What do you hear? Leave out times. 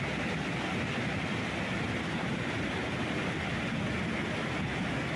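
Fast mountain river rapids rushing loudly and steadily over rocks, a continuous noise of churning white water.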